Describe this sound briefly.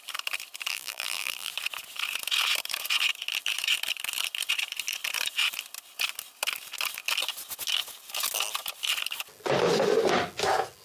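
Utility knife scraping and trimming the edges of holes drilled in a hard plastic box lid: a long run of quick, rough scraping strokes mixed with clicks and knocks as the plastic part is handled.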